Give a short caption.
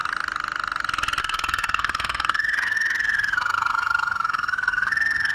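Domestic canary singing.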